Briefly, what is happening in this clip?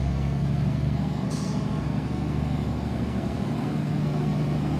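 Class 769 bi-mode train's underfloor diesel generator engines idling with a steady hum.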